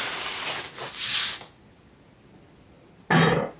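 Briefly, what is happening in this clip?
Hands rubbing and pressing on the top flaps of a cardboard box, a quiet dry rustle with a small click.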